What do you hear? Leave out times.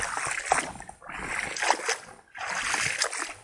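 Oars of an inflatable rowboat dipping and splashing through calm water in repeated rowing strokes.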